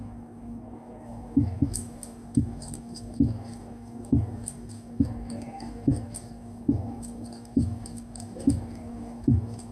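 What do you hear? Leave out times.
Metal knitting needles knocking and clicking as stitches are worked.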